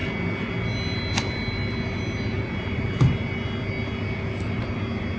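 Steady mechanical hum of workshop equipment running. Over it come a sharp click about one and a half seconds in and a soft knock a little after three seconds, from a phone's metal frame and parts being handled.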